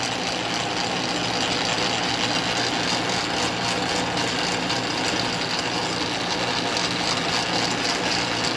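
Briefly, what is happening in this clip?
Early-1950s Sheldon lathe running under power, its headstock spindle and gears turning with a steady, rapid mechanical clatter and whir. The lathe is running on a newly fitted replacement gear that took the place of a worn one.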